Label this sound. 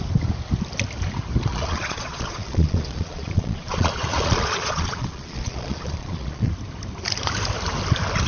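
waves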